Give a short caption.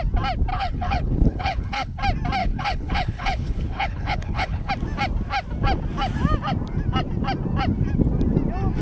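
Rapid Canada goose calling: short honks and clucks one after another, heard over wind rumble on the microphone.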